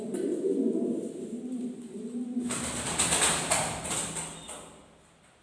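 Domestic fancy pigeons cooing in low warbling phrases, cut off about two and a half seconds in by a burst of rapid rustling noise that fades out.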